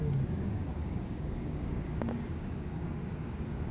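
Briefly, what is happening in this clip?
Steady low rumble inside a light rail tram stopped at a station.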